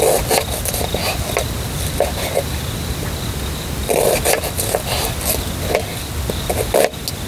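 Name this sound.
scraping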